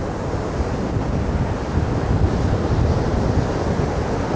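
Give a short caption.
Gulf of Mexico surf: small waves breaking and washing up the sand, a steady rushing wash, with wind rumbling on the microphone.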